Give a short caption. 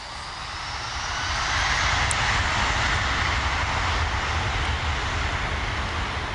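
Airbus A321 jet engines spooling up to takeoff power as the airliner begins its takeoff roll.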